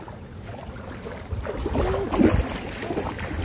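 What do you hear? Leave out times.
Shallow river water splashing and sloshing as people wade and feel by hand in the muddy bed for freshwater shells, over the steady rush of the stream.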